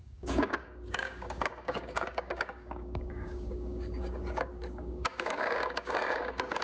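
Plastic toy police cars handled and shifted in a cardboard box: scattered clicks, knocks and scraping over a low steady rumble.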